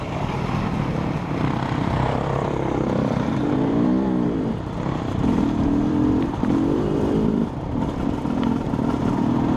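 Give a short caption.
Dirt bike engines revving and running.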